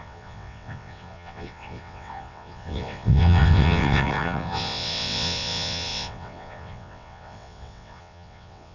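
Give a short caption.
Scuba diver breathing through a regulator underwater: each breath is a short hiss of inhalation.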